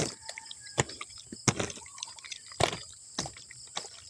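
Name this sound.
hands mixing meat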